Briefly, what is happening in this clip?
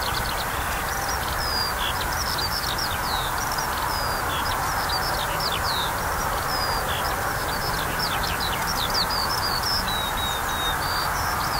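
Continuous songbird chirping and trilling over the steady hiss of a Boeing 737's jet engines at taxi power.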